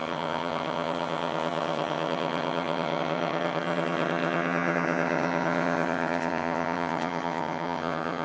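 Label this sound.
RC truck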